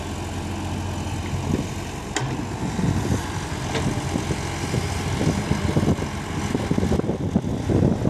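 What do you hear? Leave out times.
Diesel engines of two hydraulic excavators, a Sumitomo SH120 and a CAT, running steadily with occasional knocks from the digging.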